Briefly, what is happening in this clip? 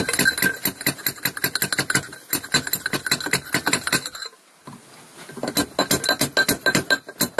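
Rapid hammer taps on a punch or screwdriver driving an old oil seal out of the bore of a steel gear, each tap making the gear ring metallically.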